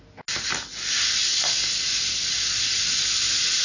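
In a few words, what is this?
sugar pouring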